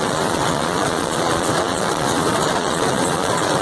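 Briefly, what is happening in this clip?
Steady, even rushing background noise, with faint light ticks of a pen marking paper.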